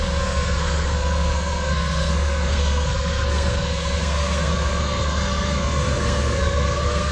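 FPV quadcopter's motors and propellers whining at a steady throttle, heard through the onboard GoPro over a deep rumble of wind and frame vibration. The pitch edges slightly higher in the second half.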